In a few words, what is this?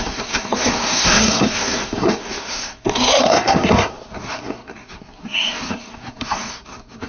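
plastic packaging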